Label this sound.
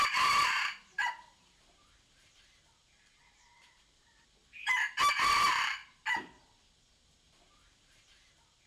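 rooster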